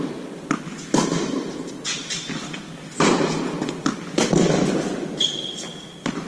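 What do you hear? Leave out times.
Tennis rally in an indoor hall.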